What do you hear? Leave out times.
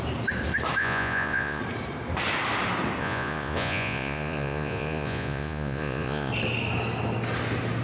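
Badminton play on a wooden indoor court: sharp racket hits on the shuttlecock and short, high shoe squeaks, echoing in a large hall.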